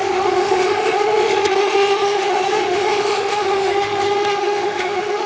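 A pack of carburetted Turismo Carretera race cars running at high revs, their many engines merging into one steady drone.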